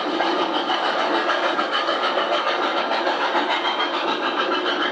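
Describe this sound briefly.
R class steam locomotives working hard at speed on the adjacent track, heard from an open carriage window over the running noise of the train itself. The sound is thin and without bass, as played from videotape through a television speaker.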